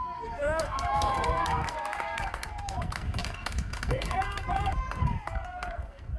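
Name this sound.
baseball bat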